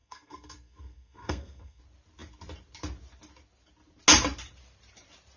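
Hand pop-rivet gun being squeezed repeatedly to set a rivet through a door hinge, with light clicks and knocks from the handles. About four seconds in comes one loud, sharp snap as the rivet's mandrel breaks off.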